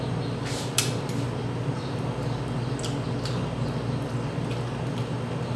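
A person eating fish by hand: a few scattered small clicks and mouth smacks, the sharpest about a second in, over a steady low hum.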